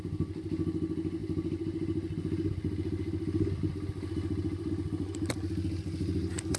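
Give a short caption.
Small three-speed dirt bike engine started cold with the choke on: a few thumps.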